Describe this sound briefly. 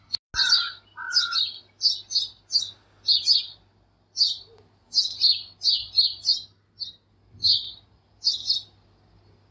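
Small birds chirping.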